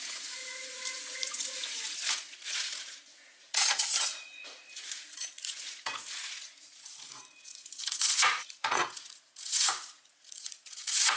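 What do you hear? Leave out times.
Kitchen work: a few light clinks of a metal pot over a faint steady hum.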